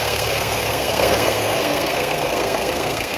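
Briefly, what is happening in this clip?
Farm tractor engine running in deep mud.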